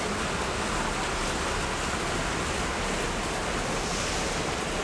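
Steady rushing splash of water pouring from a stone wall fountain's spouts into its basin.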